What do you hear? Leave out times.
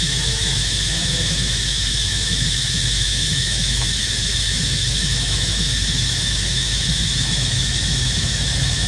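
Steady insect chorus, a continuous high-pitched drone, over a low steady hum.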